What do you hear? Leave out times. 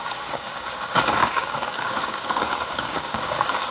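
Baskin-Robbins toy ice cream cake maker being hand-cranked.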